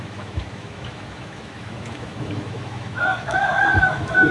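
A rooster crowing once, starting about three seconds in and held past the end, over a steady hiss like light rain.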